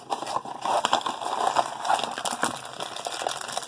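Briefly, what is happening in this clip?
Crinkling and tearing of Funko Mystery Minis blind-box packaging handled and opened by hand: a foil bag and a small cardboard box.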